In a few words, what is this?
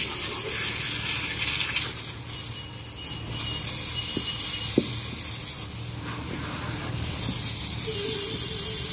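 pressure washer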